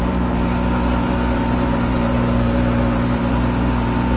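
Monarch 10EE lathe running steadily under power during a warm-up to circulate its oil, with the carriage on power feed: a quiet, even mechanical hum made of several steady tones.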